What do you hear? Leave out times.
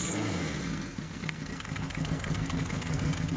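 Kawasaki Z1 900 Super Four's air-cooled inline-four breathing through Yoshimura TMR carburetors.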